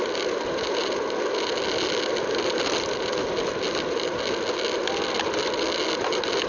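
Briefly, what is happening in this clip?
Road bikes riding fast in a tight pack: steady wind and road noise on the bike-mounted camera, with rattling and scattered clicks from the bikes' drivetrains and freewheels.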